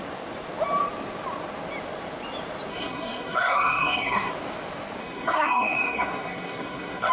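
Common gulls calling: a faint call about half a second in and a few thin high notes, then three stronger drawn-out calls, each under a second long, about two seconds apart from halfway through.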